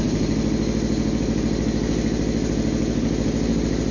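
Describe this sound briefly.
Motorcycle engine idling steadily at an even pitch.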